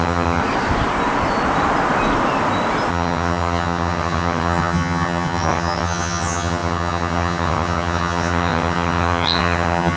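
Outdoor ambience: a steady rushing background noise, with faint, short high-pitched bird chirps now and then, a little cluster midway and a sharp single call near the end. A couple of low dull bumps sound about halfway and near the end.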